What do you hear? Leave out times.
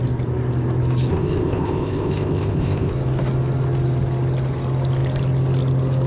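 Steady electric hum of a bass boat's live well pump filling the live well with lake water, with a few light ticks over it.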